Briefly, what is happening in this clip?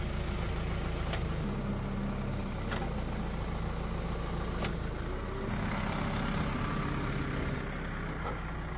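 Heavy diesel machinery engine running, its speed and level rising and falling several times.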